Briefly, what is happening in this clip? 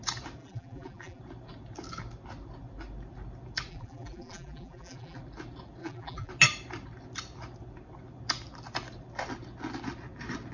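Close-miked chewing and mouth clicks of a person eating fish balls and salad.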